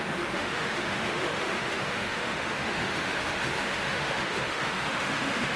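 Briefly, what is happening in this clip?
HO-scale model freight train rolling along the track: a steady rushing rumble of many wagons' wheels on the rails.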